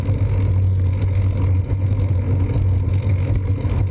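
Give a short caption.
Loud, steady drone and rumble of a bicycle rolling along a concrete sidewalk, picked up through a seat-post-mounted GoPro Hero 2, with a deep hum that never lets up.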